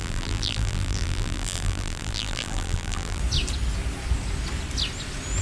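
Birds calling outdoors with short falling whistled notes about once a second, plus a few higher rising notes near the end, over a steady low rumble. A few sharp clicks.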